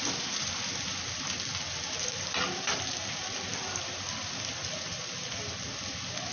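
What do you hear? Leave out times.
Sliced onions and tomato sizzling in hot oil in a kadai, stirred with a metal spatula that scrapes and clicks against the pan.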